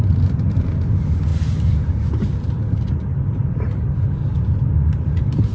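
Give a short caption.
A BMW X6 M50i's twin-turbo V8 running as the SUV drives along, heard from inside the cabin: a steady low rumble.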